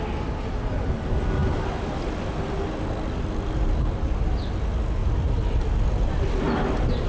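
Wind rumbling on the microphone of a camera riding on a moving bicycle, a steady low noise that swells and eases, along with tyre and road noise.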